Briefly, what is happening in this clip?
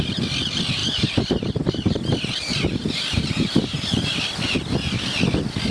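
A tern colony calling, with many high calls overlapping continuously over a low rumble.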